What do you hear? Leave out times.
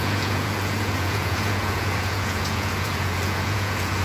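Heavy rain pouring down: a steady hiss with scattered sharp ticks of drops striking nearby surfaces, over a steady low hum.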